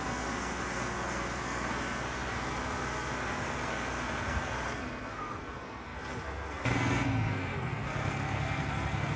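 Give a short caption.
The Detroit Diesel Series 60 inline-six of an American LaFrance Eagle aerial tower truck running steadily at idle, powering the aerial during a ladder test.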